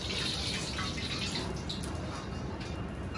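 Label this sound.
wok rinsing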